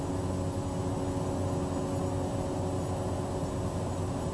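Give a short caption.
Cessna 208B Grand Caravan's Pratt & Whitney Canada PT6A turboprop and propeller running steadily in flight, heard inside the cockpit as a constant low drone with a thin high whine above it.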